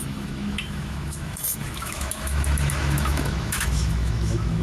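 Washing liquid sloshing, splashing and dripping in a parts tray as a diesel injection pump part is rinsed by hand, with scattered light clicks of the metal part. A steady low hum runs underneath.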